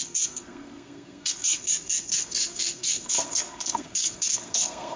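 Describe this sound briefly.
Death's-head hawkmoth (Acherontia atropos) squeaking while handled.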